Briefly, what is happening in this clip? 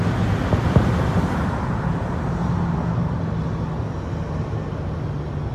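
Road traffic passing.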